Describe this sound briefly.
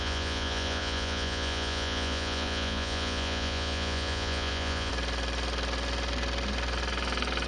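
Scroll saw running steadily, its reciprocating blade cutting through a thick wooden board.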